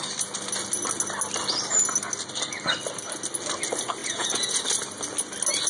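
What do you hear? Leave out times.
Vizslas and a Weimaraner play-fighting on concrete: scuffling, and many short scattered clicks of claws and paws on the concrete, with some dog vocal sounds mixed in.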